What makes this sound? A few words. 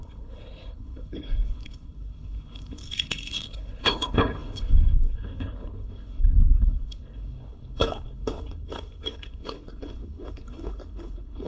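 chewing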